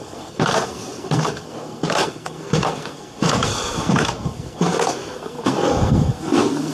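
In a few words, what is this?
footsteps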